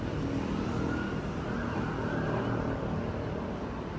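Steady road traffic noise from the street below, with an emergency-vehicle siren wailing faintly over it, its pitch sweeping up and down for a couple of seconds in the first half.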